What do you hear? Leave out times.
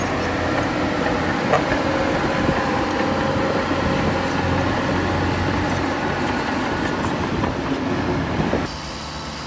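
Diesel earthmoving machinery running under load, a dense mechanical clatter and engine drone.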